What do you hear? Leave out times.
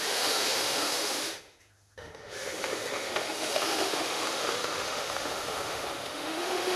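Electric drive of a radio-controlled snowcat whirring as it runs through snow, in two stretches.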